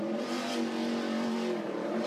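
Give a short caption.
Racing motorcycle engine running at high revs.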